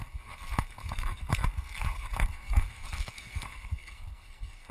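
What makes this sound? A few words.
breathing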